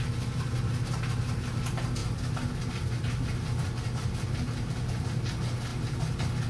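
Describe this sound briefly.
Shaving brush swirled steadily on a hard puck of Mitchell's Wool Fat shaving soap, a continuous fine scratchy swishing as the bristles load up with soap, over a steady low hum.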